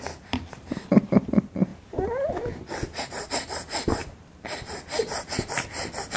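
Baby fussing with short grunts and a brief rising whimper between breaths as she starts to get upset.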